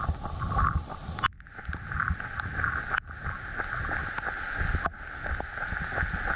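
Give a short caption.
Wind buffeting the microphone of a camera carried by a runner in heavy rain, a rough low rumble, with raindrops hitting the camera as scattered sharp ticks.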